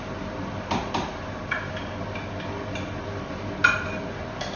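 Metal spoon clinking against a cup while stirring custard powder into milk: a few scattered sharp clinks and taps, the loudest a ringing clink about three and a half seconds in, and a quick cluster of taps near the end.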